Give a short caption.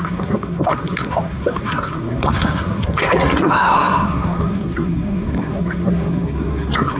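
Small waves splashing and slapping irregularly against an inflatable rubber dinghy, with a steady low hum underneath.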